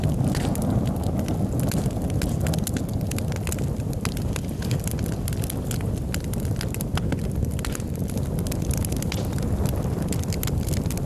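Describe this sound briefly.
Fireplace fire crackling: a steady low rumble of flames with irregular sharp pops and snaps, a few of them louder.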